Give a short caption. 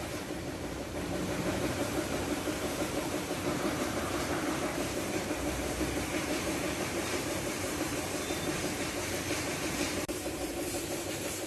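High-pressure washer jet spraying water onto a motorcycle's wheels and bodywork: a steady hiss of spray over the continuous hum of the washer's pump.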